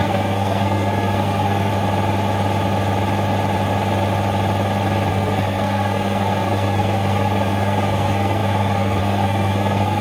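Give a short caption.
A few light knocks and clicks of tooling being handled.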